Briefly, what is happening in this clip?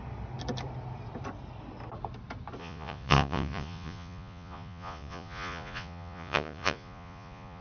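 Clicks and knocks of the plastic liftgate trim panel on a 2002 Dodge Durango being worked loose and handled to reach the third brake light.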